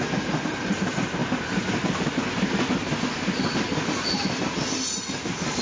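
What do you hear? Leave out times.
Freight train hauled by a 2ES10 "Granit" electric locomotive rolling past, its wagons making a steady loud rumble with continuous wheel clatter over the rail joints.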